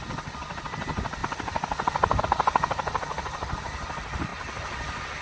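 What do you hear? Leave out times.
Firefighting helicopter flying overhead.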